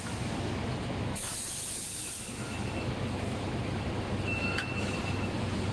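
Steady low machinery rumble and hum of a factory floor, with a stretch of high hiss about one and a half seconds in and a short click about four and a half seconds in.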